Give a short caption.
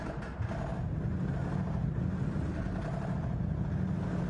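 Engine of an Argo-based replica Tetrarch tank running steadily as the tracked vehicle drives and turns slowly.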